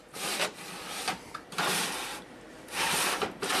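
A metal drawer of a steel tool cabinet dragged out in three scraping pulls, metal sliding on metal, with the reamers and cutters inside shifting.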